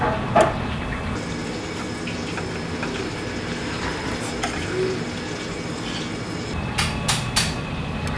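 Tteokbokki sauce simmering in a pan on a portable gas burner, a steady bubbling hiss, with sharp clinks of metal chopsticks against the cookware: one about half a second in and three in quick succession near the end.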